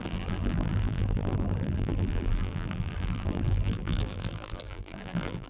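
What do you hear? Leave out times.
Mountain bike riding fast down a dry dirt trail: tyres crunching over dirt and rock.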